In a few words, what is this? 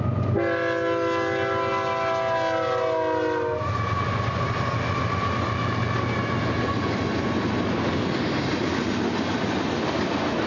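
freight train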